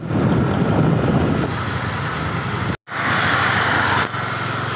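Steady engine hum and road noise of a moving vehicle, heard from on board. The sound breaks off sharply twice and resumes.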